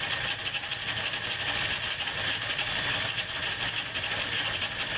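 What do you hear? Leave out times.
Antique Rockford metal lathe facing a spinning steel flat bar: the steady, even noise of the tool bit cutting across the face, over the lathe running.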